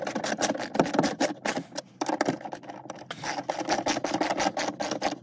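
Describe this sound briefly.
Socket ratchet wrench clicking rapidly as it spins a nut down a bolt through an aluminum backing plate, in quick runs with a few short pauses.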